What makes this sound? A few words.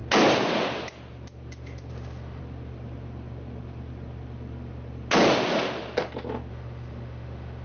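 rifle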